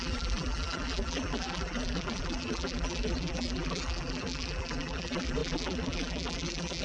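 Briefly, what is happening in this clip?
Koleje Mazowieckie EN57 electric multiple unit pulling out and rolling past, a steady rumble of running noise with wheels clacking repeatedly over rail joints and points.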